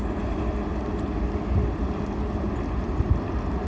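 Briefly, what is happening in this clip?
Steady low hum of a KU 800/12 bucket-wheel excavator's machinery running, with wind on the microphone.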